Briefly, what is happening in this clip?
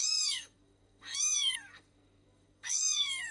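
Kitten meowing over and over.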